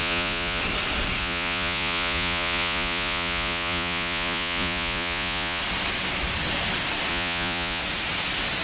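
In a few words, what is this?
waterfall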